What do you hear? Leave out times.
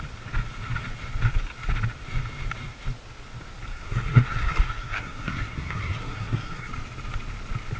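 Mountain bike riding down a dirt trail, heard close up: a continuous rumble of tyres and wind on the microphone, a steady whirring hum, and scattered sharp knocks and rattles as the bike goes over bumps.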